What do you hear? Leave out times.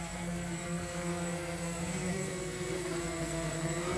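Walkera QR X350 Pro quadcopter in flight: its four brushless motors and propellers buzz steadily, the pitch rising and falling as it manoeuvres.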